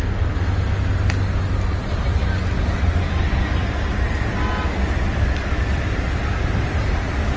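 Traffic noise from a slow-moving line of cars and pickup trucks, a steady low rumble with no distinct events.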